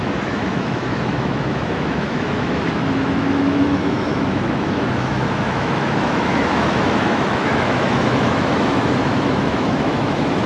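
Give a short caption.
Steady city traffic noise.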